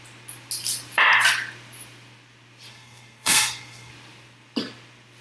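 Trading cards in plastic sleeves being handled and slid against each other: small clicks and a brief scraping swish, then a sharp knock about three and a half seconds in and a softer tap about a second later.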